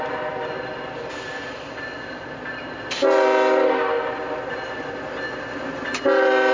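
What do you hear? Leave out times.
Norfolk Southern diesel locomotive's multi-note air horn blowing three long blasts as the train approaches.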